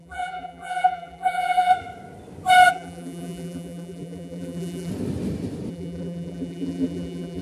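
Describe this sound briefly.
Train horn sounded in four short blasts, the third the longest, from an approaching regional train with double-deck coaches.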